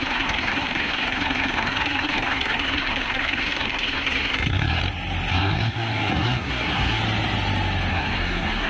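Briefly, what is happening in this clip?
Tractor diesel engine running steadily, its radiator fan drawing air through a radiator just cleared of packed straw that had made the engine overheat.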